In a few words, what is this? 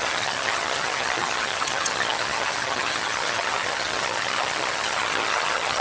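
stream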